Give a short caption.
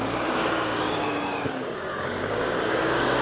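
Bobcat TL470 telehandler's engine working under load while it loads manure, its pitch rising and falling over and over as the engine revs up and eases off.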